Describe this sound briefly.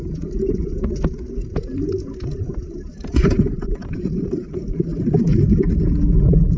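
Underwater sound picked up by a camera below the surface.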